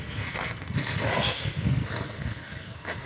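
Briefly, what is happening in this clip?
Footsteps on dry dirt and wood-chip mulch, an uneven series of soft steps with a few sharp clicks scattered through.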